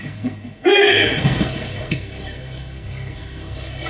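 A single loud shouted call about a second in, over a steady low hum.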